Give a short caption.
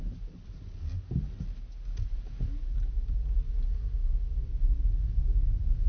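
Low road and tyre rumble inside the cabin of a moving Nissan Leaf electric car. It grows louder as the car picks up speed, with a few short knocks over bumps in the road.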